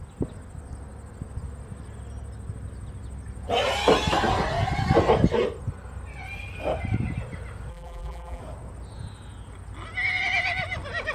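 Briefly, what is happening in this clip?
Horses neighing.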